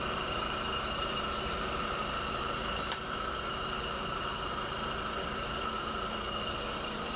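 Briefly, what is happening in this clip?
Dental suction unit running with a steady motor hum.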